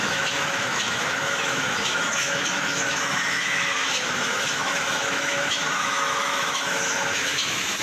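Metal-spinning lathe running, turning an aluminium pot (handa) on a former while a long hand tool presses and scrapes against the metal: a steady whir and scraping noise with faint high ringing tones.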